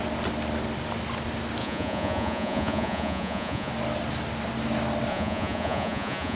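An engine idling steadily with an even, low hum that does not change pitch.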